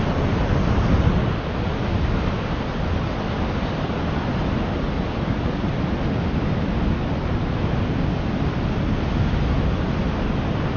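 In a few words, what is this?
ocean waves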